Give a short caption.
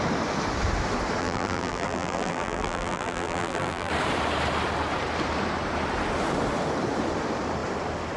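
Sea surf breaking and washing up a shore.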